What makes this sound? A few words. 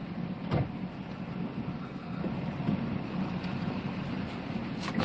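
knock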